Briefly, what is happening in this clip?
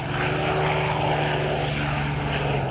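Hawker biplanes' Rolls-Royce Kestrel V12 piston engines droning through a formation display pass.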